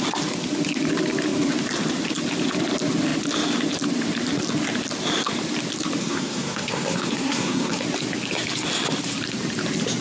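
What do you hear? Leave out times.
Boxer dog gnawing on a bully stick held in a person's hand: chewing, with many sharp clicks of teeth on the chew.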